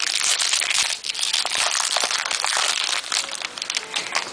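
A football trading-card pack's wrapper being torn open and crinkled by hand, a dense crackling for about three and a half seconds that thins to a few separate crinkles near the end.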